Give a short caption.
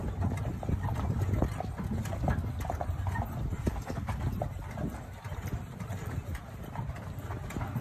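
Hooves of a horse pulling a carriage, clip-clopping steadily along the path.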